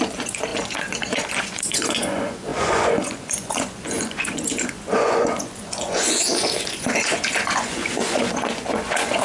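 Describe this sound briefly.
Close-miked eating of broth-soaked skewered fish cakes (eomuk): wet chewing and mouth sounds in a steady, irregular run of small clicks and squelches.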